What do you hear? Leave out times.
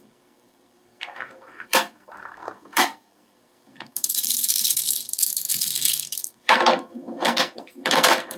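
Small metal magnetic balls clicking sharply together as blocks of them are snapped into place, many separate clicks.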